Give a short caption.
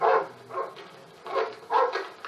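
A steady low hum with faint high chirps.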